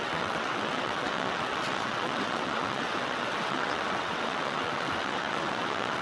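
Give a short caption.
Fast-flowing brook rushing steadily, an even unbroken sound of running water.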